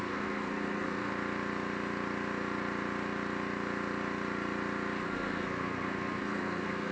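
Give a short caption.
Gas-engine pressure washer running at a steady, unchanging pitch while its wand sprays water onto the wooden deck boards.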